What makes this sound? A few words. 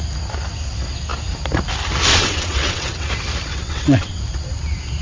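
insects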